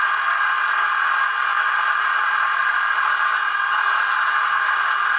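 Warco WM180 mini lathe running steadily while a CCMT carbide insert takes a 0.25 mm depth of cut along a mild steel bar: motor and gear drive running with the hiss of the cut.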